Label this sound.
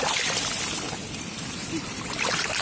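wading water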